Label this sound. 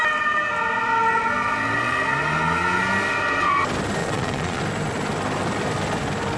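police siren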